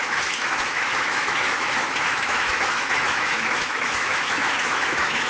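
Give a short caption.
An audience applauding.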